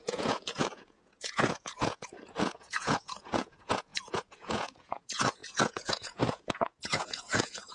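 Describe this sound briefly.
A chunk of ice being bitten and chewed close to a clip-on microphone: dense, rapid crunching and crackling bite after bite.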